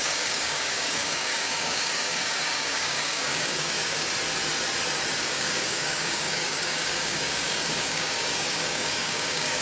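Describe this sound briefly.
Steady hiss of a lit glassworking hand torch, its flame held on a glass tube turning in a glass lathe.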